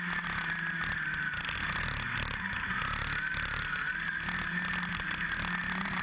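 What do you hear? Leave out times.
USAC midget race car's four-cylinder engine at racing speed, heard from on board. The revs rise and fall several times as the car goes around the dirt oval.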